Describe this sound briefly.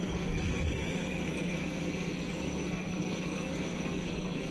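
JCB 3DX backhoe loader's diesel engine running steadily under load as the backhoe digs soil.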